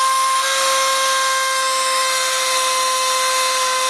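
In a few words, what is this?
angle grinder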